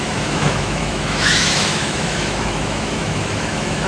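Steady background noise of passing vehicles, a low rumble with a hiss over it. A short rustle of handled fabric comes about one and a half seconds in.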